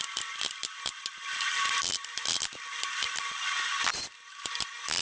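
Rapid, irregular sharp clicks, about six a second, from a dent-puller stud welder (spotter) gun worked against the bare steel of a repaired door sill. A few short, louder bursts come around the middle and near the end.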